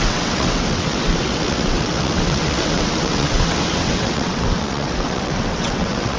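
Steady rushing noise of a flowing river heard from a bridge, with a faint click near the end.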